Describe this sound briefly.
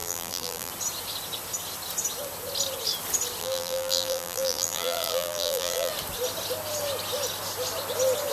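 A pigeon cooing in long runs of low, repeated notes, over thin high chirps from small garden birds at the feeders.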